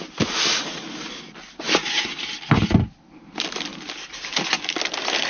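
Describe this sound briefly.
Plastic wrapping crinkling and rustling as it is handled and pulled off a boxed model locomotive, with a few knocks of handling the packaging.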